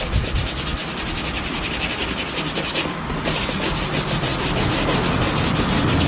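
A shoe being cleaned by hand for a shine, with rapid back-and-forth strokes on the leather. The steady scrubbing briefly eases about two and a half seconds in and again near the end.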